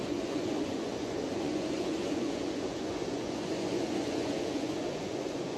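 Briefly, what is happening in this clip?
Electric multiple-unit train running alongside the platform, with a steady rumbling rail noise throughout.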